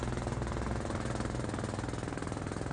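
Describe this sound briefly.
Deutz diesel engine of a Terex Finlay 883 mobile screener running steadily with a deep, even hum.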